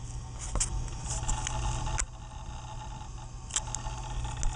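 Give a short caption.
IBM ThinkPad 380ED laptop hard drive seeking hard during startup: faint, irregular clicks and ticks.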